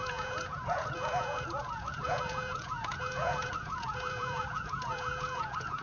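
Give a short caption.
Several emergency-vehicle sirens sounding at once in a fast rising-and-falling yelp, over a steady on-off beeping tone, with a few short knocks scattered through.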